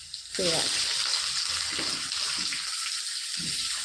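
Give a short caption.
Sliced onions dropped into hot oil in a kadai where garlic and cumin are already frying.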